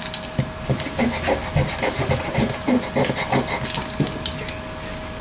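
Quick back-and-forth rubbing on drawing paper, about three scratchy strokes a second, stopping about three and a half seconds in. It is most likely the artist erasing or scrubbing over a pencil line.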